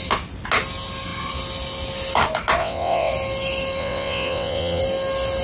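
Small 3 V geared DC motor running with a thin steady whine, cutting out twice briefly with a sharp click at each stop and restart.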